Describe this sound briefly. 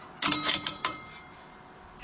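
Metal hand tools clinking, knocking and scraping on metal exhaust parts in irregular sharp hits.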